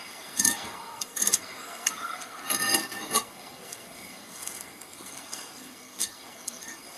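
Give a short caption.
Short, irregular scrapes and light metallic clicks of a small hand tool worked along the edge of a Kawasaki twin's cylinder block, cleaning up the head mating surface.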